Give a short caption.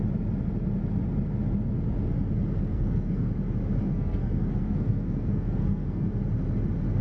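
Steady cabin noise of a Boeing 787-9 in cruise: a constant low rush that holds the same level throughout.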